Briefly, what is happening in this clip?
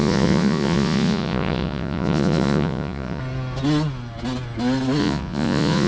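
Yamaha motocross bike's single-cylinder engine revving up and down while being ridden hard. The pitch climbs and drops again and again with the throttle.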